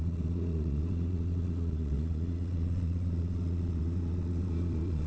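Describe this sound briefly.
Harley-Davidson Street Glide Special's Milwaukee-Eight V-twin running steadily at a low cruising pace, heard from the rider's seat.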